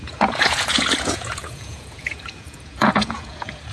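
Shallow water splashing twice, about half a second in and again about three seconds in, as someone wades through a weedy pond.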